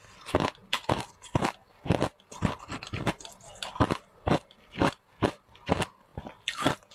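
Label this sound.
ice chewing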